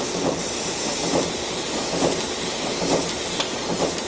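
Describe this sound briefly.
Kugler automatic sheet punching machine on a test run.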